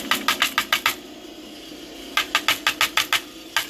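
Rapid light clicking as small brass lock pins are handled and set into a plastic pin tray, in three quick runs of about eight clicks a second.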